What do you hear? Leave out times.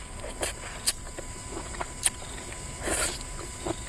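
Close-up eating sounds: slurping up strands of green papaya salad and chewing, with many short sharp clicks of wooden chopsticks and crunches.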